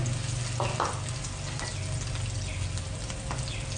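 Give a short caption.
Sliced onion sizzling and crackling in hot oil in a nonstick frying pan as it is sautéed until it wilts.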